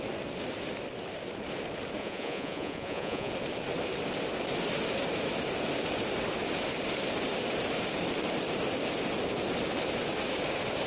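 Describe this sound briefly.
Wind rushing over the microphone and tyres rolling on rough asphalt as a bicycle descends at speed.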